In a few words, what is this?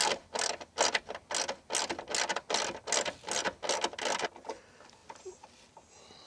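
ratchet wrench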